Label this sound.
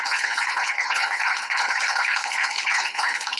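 audience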